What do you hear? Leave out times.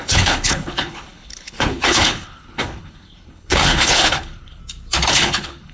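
Hands working a locking C-clamp off two stacked steel plates, with a paper towel rustling against the metal: four short scraping, clattering handling noises.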